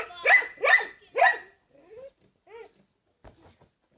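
A dog barking three times in quick succession, then two fainter short calls.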